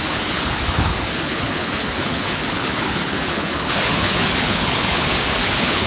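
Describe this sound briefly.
Waterfall.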